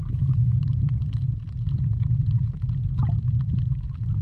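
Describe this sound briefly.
Underwater ambience: a steady, muffled low rumble of moving water, with faint scattered clicks.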